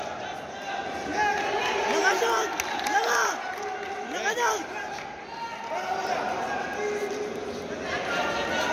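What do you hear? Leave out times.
Men's voices shouting short calls one after another in a large indoor sports hall during a boxing bout, with a few sharp thuds among them.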